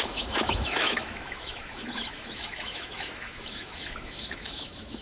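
A large knife blade scraping singed hair off a cowhide sack, a few quick strokes in the first second. After that only faint ambience with a few soft bird chirps near the end.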